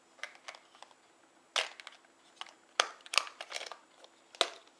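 Irregular sharp clicks and knocks of a small metal K98 rifle cleaning kit tin being handled and turned over in the hands, about eight or nine separate taps with no rhythm.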